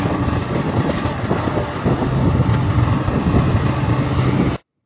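Diesel engines of a bulldozer and a Caterpillar excavator at work, running steadily with wind noise on the microphone. The sound cuts off abruptly about four and a half seconds in.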